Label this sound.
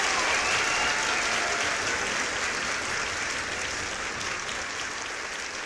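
crowd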